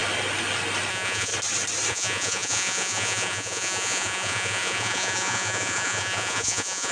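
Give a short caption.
Manual metal lathe running: a steady motor hum under a dense, noisy machine sound.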